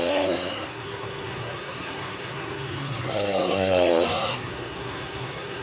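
A sleeping person snoring: two snores about three seconds apart, one at the start and one about three seconds in, each lasting about a second, over a faint steady hum.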